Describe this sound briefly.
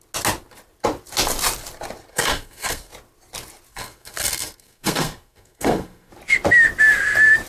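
Hands shuffling sealed trading-card boxes and packs, a string of short light taps and rustles.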